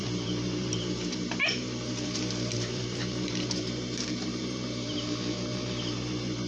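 Steady electric hum of an industrial sewing machine's motor running while the needle is not stitching. About one and a half seconds in comes one brief, sharply rising high squeak, the loudest sound.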